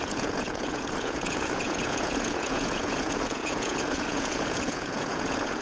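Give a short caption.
Small electric motor of a battery-powered Magic Tracks toy car whirring steadily as it drives a train of toy cars along flexible plastic track, with the plastic wheels rattling on the track, heard up close from the train's back car.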